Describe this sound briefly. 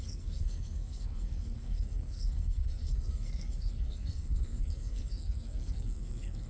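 Wind rumbling on the microphone, with scattered bird chirps and a steady high-pitched insect buzz.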